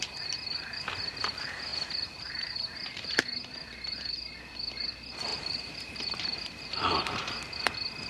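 Crickets chirping in a steady, rapid pulsing trill, with a few sharp clicks.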